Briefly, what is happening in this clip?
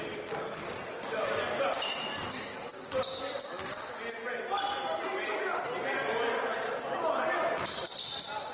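Basketball game in a gym: rubber-soled sneakers squeaking on the hardwood court, the ball bouncing, and players' and spectators' voices calling out, all echoing in the large hall.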